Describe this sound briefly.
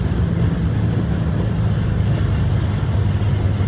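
Subaru WRX's turbocharged FA20 flat-four engine heard from inside the cabin while lapping on ice, over steady tyre and road noise from studless winter tyres.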